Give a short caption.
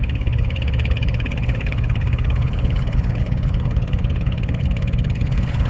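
An engine idling, a steady low drone with a fast, even pulse.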